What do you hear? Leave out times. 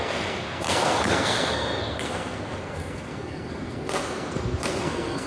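Badminton rally.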